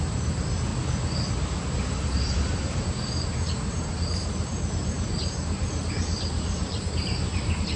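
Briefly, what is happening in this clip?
Insects chirping.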